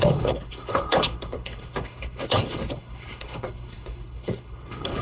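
Sparse small clicks and scrapes of a plastic model-kit part being cut and trimmed to fit, with one sharper click about two and a half seconds in.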